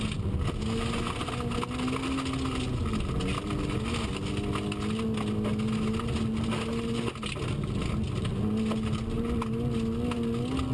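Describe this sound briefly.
Historic Mk1 Mini Cooper S rally car heard from inside the cabin at speed on gravel.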